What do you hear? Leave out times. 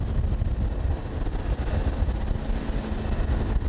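MasterCraft ski boat's engine running steadily at towing speed, with heavy wind buffeting on the microphone and water rushing past the hull.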